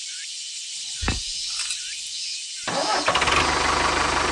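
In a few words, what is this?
toy tractor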